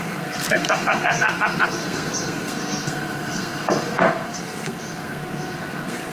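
Two sharp knocks of wooden boards being set down on a lumber stack about four seconds in, the second louder. Before them comes a quick run of about seven short pitched pulses, and faint high insect chirps repeat about twice a second in the background.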